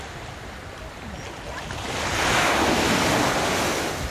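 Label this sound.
ocean waves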